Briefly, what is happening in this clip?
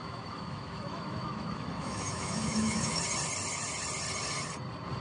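Metalworking machinery running: steady machine noise with several high steady tones and scraping of metal being worked, shifting abruptly several times.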